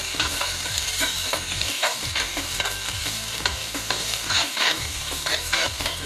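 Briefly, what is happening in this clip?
Chopped onion sizzling and crackling in hot cooking oil in a pan, with a metal spatula scraping and tapping as it stirs the onion around.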